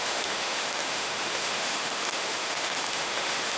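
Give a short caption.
Steady rain falling on forest foliage, an even hiss with scattered sharp ticks.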